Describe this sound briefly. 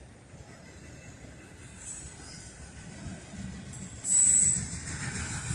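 Autorack freight cars rolling past, wheels rumbling on the rails.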